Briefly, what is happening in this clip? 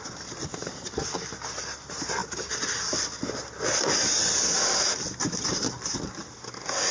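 Cardboard box and styrofoam packing scraping and rustling in irregular bursts as a boxed trolling motor is slid out.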